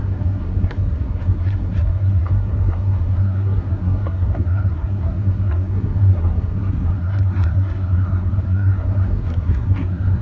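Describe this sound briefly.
A steady low hum, the loudest sound, with scattered faint clicks of a rabbit gnawing and chewing a carrot.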